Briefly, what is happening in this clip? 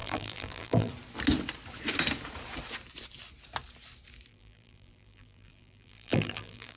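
Rustling handling noise of objects being moved on a tabletop, with sharp knocks.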